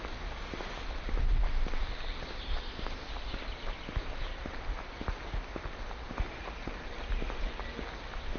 walking on the Road, Traffic Sound, Birdsong
Germany, 11 May 2014, 16:01